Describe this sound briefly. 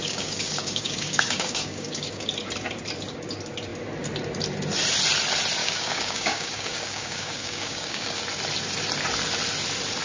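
Cut potatoes frying in hot oil in a metal pot: a steady sizzle, with a few sharp clinks of a metal spatula against the pot in the first part.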